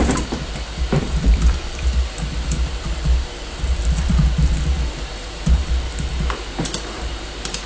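Typing on a computer keyboard: scattered, irregular key clicks over a low rumble.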